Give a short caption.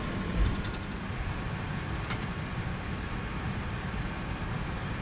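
Cabin noise inside an Airbus A380-800 airliner: a steady rumble and hum.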